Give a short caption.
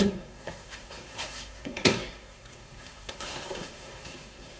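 An interior door's knob and latch clicking and knocking as the door is opened.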